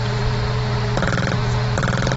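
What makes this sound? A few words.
leather beveler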